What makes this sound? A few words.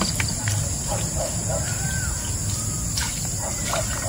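insects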